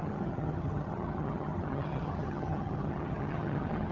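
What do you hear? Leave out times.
Steady low diesel engine drone with a constant hum from the departing container ship and its assisting harbour tug.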